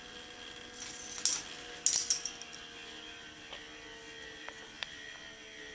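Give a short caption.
K'nex ball machine running: a steady electric motor hum from its drive, with several short bursts of plastic clattering and clicking as balls roll and drop through the plastic track pieces.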